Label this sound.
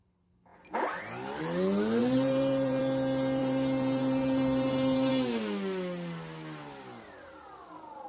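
RC plane motor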